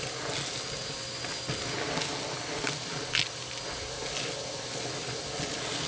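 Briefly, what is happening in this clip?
Bissell AeroSwift vacuum cleaner running steadily, with scattered sharp clicks and crackles as debris is sucked up.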